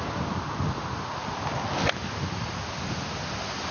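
Golf club striking the ball out of the rough: one sharp crack about two seconds in, over steady wind noise on the microphone.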